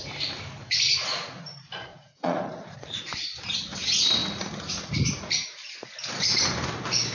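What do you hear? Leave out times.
A flock of caged lovebirds chirping shrilly and continuously, with wings flapping.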